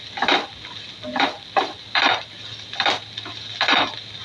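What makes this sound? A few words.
spatula stirring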